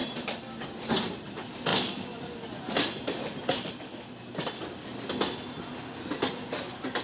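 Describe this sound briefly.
EMU suburban trains rolling on parallel tracks.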